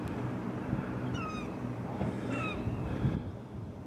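Gulls calling in short cries that fall in pitch, three times, over a steady low engine hum.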